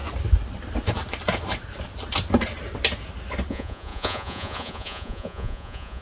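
Cardstock panel being trimmed down: a quiet run of short clicks and scraping cuts in small clusters, thinning out near the end.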